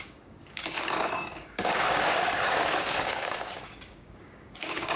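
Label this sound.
cocktail shaker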